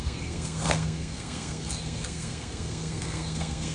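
Backyard ambience: a steady low hum with faint bird chirps, and one brief click about a second in.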